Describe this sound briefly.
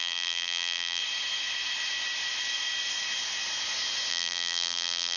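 Jet fighter engine running, a steady hiss with several high, even whining tones.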